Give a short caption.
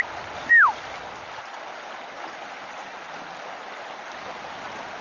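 Steady rush of a stream, opening with two short, loud whistled notes.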